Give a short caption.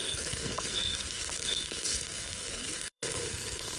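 Duck pieces sizzling on a wire grill over charcoal: a steady hiss dotted with small pops and crackles.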